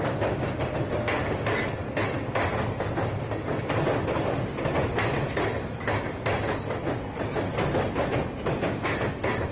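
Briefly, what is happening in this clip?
Freight cars rolling across a trestle bridge: steel wheels clacking and clicking over the rail joints, loud and steady.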